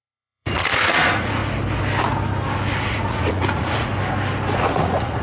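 A short stretch of total silence, then a cluster of sharp rustles and clicks about a second in as a flash's black padded carry pouch is handled, followed by faint handling noise and a small click near the end over a steady low hum.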